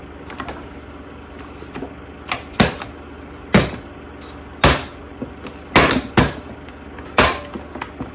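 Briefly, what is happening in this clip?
Irwin Quick-Grip one-handed bar clamps being released from a wooden press mold: a string of sharp clicks and clacks as the release triggers snap, the bars slide free and the clamps are set down on the bench.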